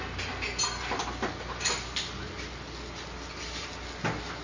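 Several light metallic clinks and knocks from coilover parts and tools being handled on the spring-compressor stand, over a steady low hum.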